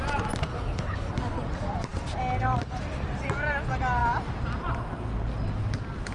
Adelfas, Madrid, Madrid, Spain - Pacífico Puente Abierto - Transecto - 12 - Llegada a Pacífico Puente Abierto. Final de Trayecto
Pacífico Puente Abierto - Transecto - Llegada a Pacífico Puente Abierto. Final de trayecto
7 April 2016, ~20:00